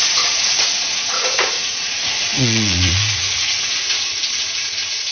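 Mustard seeds, fennel, cumin and curry leaves sizzling in hot oil in a steel pan. A steady frying hiss, with a brief voice about two and a half seconds in.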